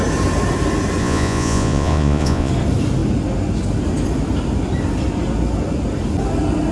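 Steady low rumbling room noise of a busy gym floor, with a single faint click about two and a half seconds in.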